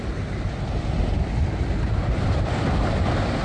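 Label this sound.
ocean waves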